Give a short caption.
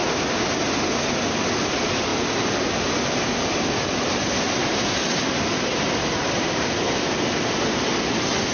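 Steady, even rumbling noise of a long metro escalator running while being ridden, with a few faint, brief higher sounds scattered through it.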